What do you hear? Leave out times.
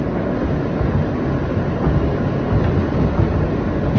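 An R160A subway car running along the track, heard from aboard: a steady rumble of wheels on rail with clickety-clack rail-joint clicks.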